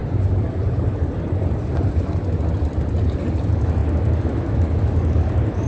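Outdoor ambience of a busy pedestrian city square: a steady low rumble, with two short high chirps near the end.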